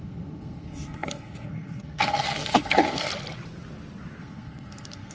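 A hooked bass splashing at the surface for about a second, roughly midway, as it is reeled toward the boat, over a steady low rumble.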